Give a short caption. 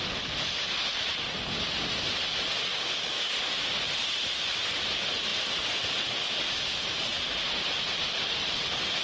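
Water rushing and spraying along the hull of an IMOCA 60 racing yacht under sail, with wind buffeting the microphone.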